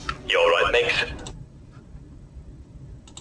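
A short burst of voice about half a second in, then near-silent room tone with a few faint clicks while the film's playback is paused.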